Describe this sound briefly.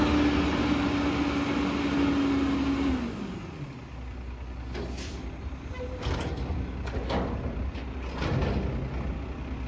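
Autocar Xpeditor front-loader garbage truck running steadily.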